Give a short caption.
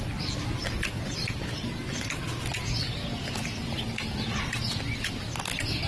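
Small cooked crabs being cracked apart by hand and chewed: faint, sharp, irregular clicks and crunches of shell, a few at a time with short gaps.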